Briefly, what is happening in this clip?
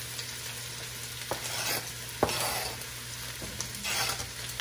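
Sliced onion and chopped mushrooms sizzling as they hit hot olive oil in an enameled Dutch oven, a steady hiss with a few scrapes and knocks as they are pushed in off a cutting board.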